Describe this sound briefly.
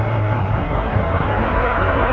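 Four-engine Airbus A340 airliner's jet engines heard during its landing roll-out, a steady rushing noise.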